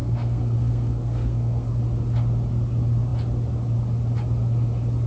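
Room tone: a steady low hum, with a faint tick about once a second.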